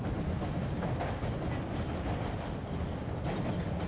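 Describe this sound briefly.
MBTA Red Line subway car running at speed: a steady, continuous rumble of the wheels on the rails and the car body in motion.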